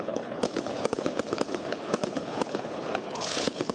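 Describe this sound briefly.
Dynasty Space Shooters firework cake firing: a rapid, unbroken string of shots and crackling.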